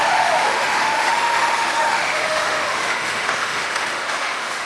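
Audience applauding steadily, the clapping easing off a little toward the end.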